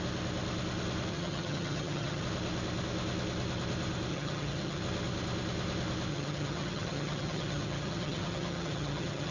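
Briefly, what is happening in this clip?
An engine idling steadily with an even, unchanging low hum and no revving.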